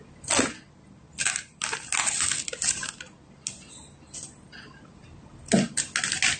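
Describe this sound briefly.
Plastic instant-noodle packets and a plastic water bottle crinkling and crackling as they are handled, in three bursts.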